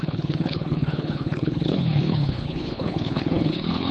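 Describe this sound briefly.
Yamaha YZ dirt bike engine running at steady revs.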